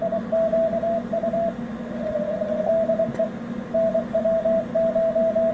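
Morse code from a CW beacon received on a software-defined radio: a single steady tone keyed in dots and dashes, over a low hum. The Si5351a beacon's 144 MHz signal is downconverted to 24 MHz and comes through as a really strong signal. The keying pauses about one and a half seconds in and resumes about three and a half seconds in.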